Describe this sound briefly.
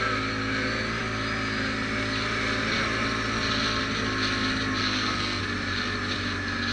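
ATV engine running under way.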